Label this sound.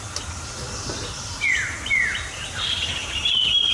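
camera shutter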